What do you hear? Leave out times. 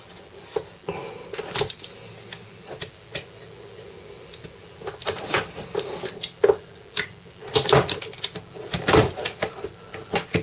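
A knife cutting and scraping at the edge of a hole in a hollow plastic box, in irregular sharp clicks and short scrapes with quieter pauses. The hole is being widened by hand so that a rectangular switch will fit.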